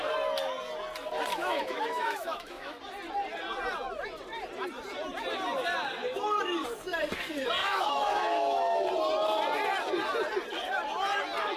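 Crowd of boxing spectators, many voices shouting and talking over one another, swelling louder about three quarters of the way through.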